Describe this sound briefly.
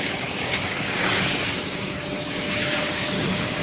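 Steady rushing noise of wind and engine from an aircraft flying over the forest.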